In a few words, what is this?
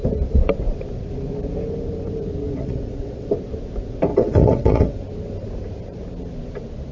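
boat deck knocks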